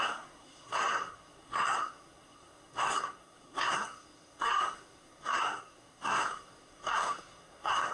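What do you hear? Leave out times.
Failed Ruville water pump for an Opel Astra G, its toothed timing-belt pulley spun by hand over and over, each spin giving a short burst of noise from the pump that quickly dies away.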